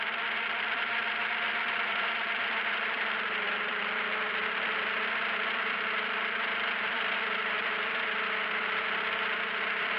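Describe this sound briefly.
Drone motors and propellers whirring steadily, heard up close from the drone's own camera, with a steady hum of several pitches over a broad rushing noise.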